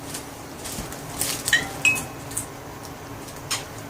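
Light clicks, taps and rustles from handling plastic-wrapped bread and a mobile phone, with two short high chirps about two seconds in.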